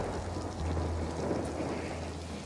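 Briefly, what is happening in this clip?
Thunder.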